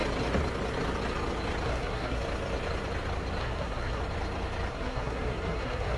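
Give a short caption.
Iveco 430 PS tractor unit's diesel engine idling steadily.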